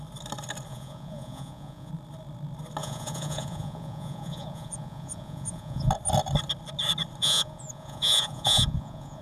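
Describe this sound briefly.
Blue tits moving in and at a wooden nest box.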